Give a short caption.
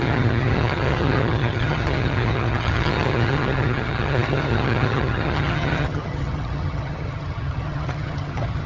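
Toyota LandCruiser 70's engine running at low speed as it crawls down a stony dirt track towing a camper trailer, with occasional clicks and crunches from the tyres on the gravel.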